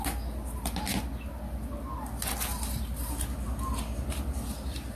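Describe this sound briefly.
Origami paper being folded and creased by hand on a cutting mat: soft rustles and crinkles with a few sharp taps and clicks.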